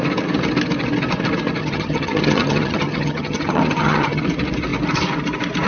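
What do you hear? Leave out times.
Small electric drive motor of a 3D-printed R2-D2 foot running steadily, turning the wheel through a toothed belt that is not yet tensioned.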